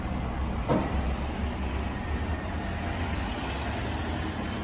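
Steady low hum under a haze of background noise, with one sharp click about half a second in.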